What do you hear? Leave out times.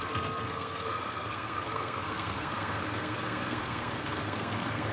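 A few light clicks as the outlet chute is set.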